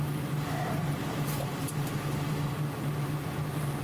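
Steady low hum with a faint hiss, unchanging throughout; no speech.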